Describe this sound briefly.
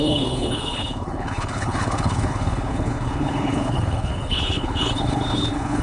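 Motorcycle engine running slowly in a crowded traffic jam, with other motorcycles around.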